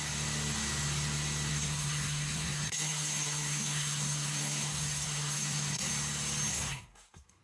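Aimsak 22V cordless hammer drill driver running steadily under load as it tries to drive a self-drilling screw into 12 mm steel H-beam that is too thick for it to get through; the motor stops abruptly about six and a half seconds in.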